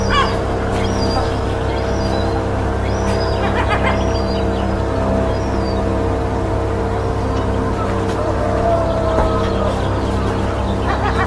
window, Novigrad, Croatia - at dawn, window, poems
here borders between out- and inside are fluid ... who listens to whom?